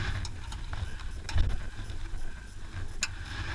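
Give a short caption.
Metal wrenches and sockets clinking, rattling and scraping as they are handled in a plastic tool case, in clusters with a few sharp knocks, over a low steady rumble.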